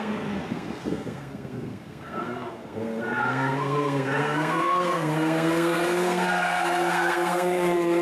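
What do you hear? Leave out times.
Ford Puma race car's four-cylinder engine revving hard and backing off again and again as it weaves through a cone slalom, its pitch climbing and falling with each throttle change.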